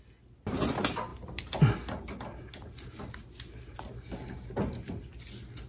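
Small metal clicks, taps and scrapes of a screwdriver working against a lawn tractor's tie rod end and front spindle steering arm, starting under a second in, with one louder knock near two seconds.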